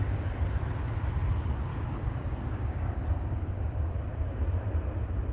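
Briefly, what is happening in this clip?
Airbus A330-900neo's Rolls-Royce Trent 7000 jet engines at takeoff thrust during the takeoff roll: a loud, steady rush of jet noise over a deep rumble, fading slowly as the aircraft accelerates away.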